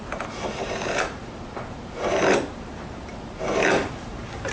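A marking tool scratching a layout line across a wooden board, drawn along the steel blade of a combination square. There are about three faint scraping strokes, the longest in the first second.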